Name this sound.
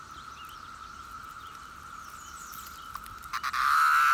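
cicada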